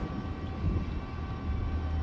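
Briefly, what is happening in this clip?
The boat's four Mercury outboard motors running at low speed: a steady low engine drone.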